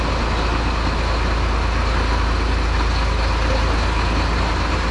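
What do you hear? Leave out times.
Chenglong 375 heavy truck's diesel engine running at a low, steady speed as the truck rolls slowly, heard from inside the cab as an even low hum.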